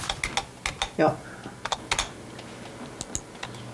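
Typing on a desktop computer keyboard: irregular keystroke clicks, busiest in the first two seconds, with a few more strokes near the end.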